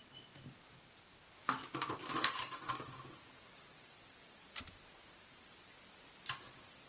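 Small items being handled on a workbench: a quick clatter of clicks and knocks lasting about a second, starting about two seconds in, then two single sharp clicks a couple of seconds apart.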